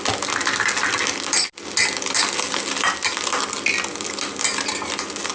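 A spatula scraping and tapping against a pan while chopped fried egg is pushed together and scooped up, with irregular sharp clicks and scrapes.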